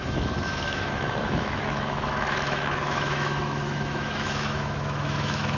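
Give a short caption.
Helicopter circling overhead.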